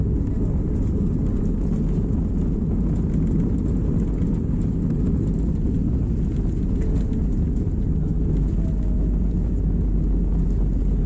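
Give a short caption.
Inside the cabin of an Airbus A320 on its landing roll: a loud, steady low rumble of the engines and the wheels on the runway.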